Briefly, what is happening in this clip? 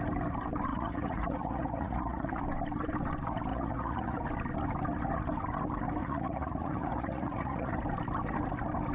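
Steady rush of moving water in a 55-gallon home aquarium, heard from inside the tank, with no breaks or changes in level.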